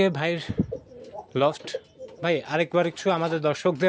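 A man talking, with domestic pigeons cooing behind his voice.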